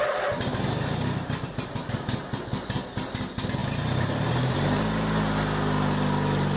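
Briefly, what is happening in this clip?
Riding lawn tractor's small engine starting on its newly fitted automotive battery.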